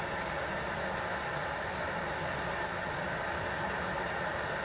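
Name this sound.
wind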